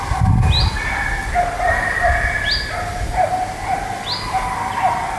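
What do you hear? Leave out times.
Podengo hunting dogs baying in the distance, faint drawn-out calls that break off and start again, typical of hounds giving tongue on a rabbit's trail.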